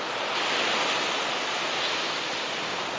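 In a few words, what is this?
surf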